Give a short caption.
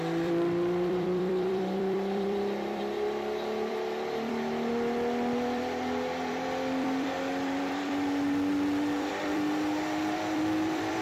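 BMW M2's N55 turbocharged straight-six breathing through a Scorpion turbo-back exhaust, on a rolling-road dyno power run testing its Stage 2 map.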